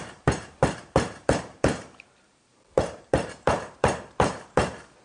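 Meat mallet pounding raw chicken breast flat on a plastic cutting board, about three blows a second. There is a run of about seven blows, a pause of about a second, then six more. The chicken is being flattened to an even thickness.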